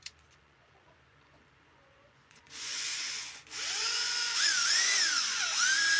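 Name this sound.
electric drill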